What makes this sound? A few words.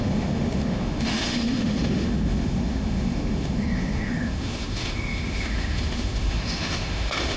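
soil digging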